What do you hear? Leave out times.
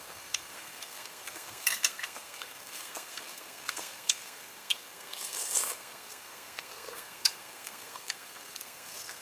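Irregular sharp clicks of cooked snail shells against a plate and against each other, with a few short soft eating sounds, as the snails are picked up and eaten by hand.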